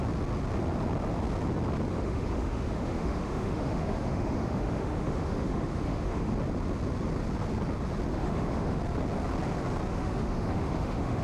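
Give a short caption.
A motorcycle at riding speed: steady wind rushing over the microphone, with the engine note faintly heard beneath it.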